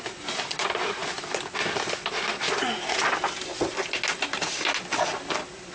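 Hands rummaging through items in an open cardboard box: soft rustling with a scatter of small clicks and crinkles as the contents and packing are shifted.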